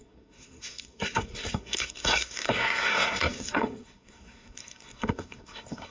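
Food-preparation handling sounds on wooden kitchenware: a run of knocks and a rustling scrape lasting about three seconds, with two sharp knocks from the wooden bowl being handled over the cutting board. Near the end come faint soft sounds of a knife working into a raw tomahawk steak.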